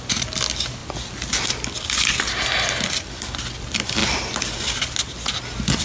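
Origami paper being folded and creased by hand, with faint, irregular crinkles and crackles of the paper.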